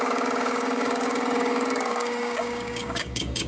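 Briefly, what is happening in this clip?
Atlas 618 lathe running with a steady hum as its four-jaw chuck turns a brass blank during a facing cut.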